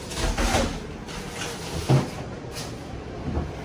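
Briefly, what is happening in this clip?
Sliding glass balcony door pulled shut with a sharp thump, after which the steady outside hum drops. A few fainter knocks and a click follow.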